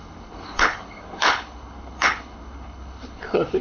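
Three sharp hand claps, unevenly spaced over about a second and a half, followed near the end by a faint bit of voice.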